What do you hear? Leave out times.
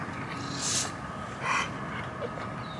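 An American bully dog whining on and off in short, high, sliding whimpers, with a few brief noisy bursts between them.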